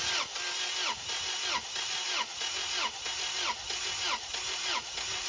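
Honda H22 engine being cranked over by the starter without firing, during a compression test on cylinder three. A whine dips and recovers in an even rhythm about nine times, about every two-thirds of a second.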